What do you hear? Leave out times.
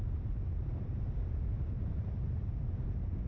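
Steady road and wind noise of a car driving, a low rumble that holds even throughout with no breaks.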